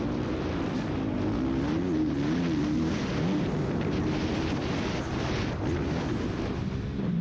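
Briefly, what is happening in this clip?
KTM motocross bike's engine being ridden hard, its pitch rising and falling over and over as the rider opens and shuts the throttle through the turns and gears, over a steady rush of noise, heard from the rider's helmet camera.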